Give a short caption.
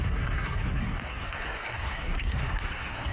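Heavy rain falling steadily on open water and wet ground, with scattered sharp ticks of single drops over a low rumble.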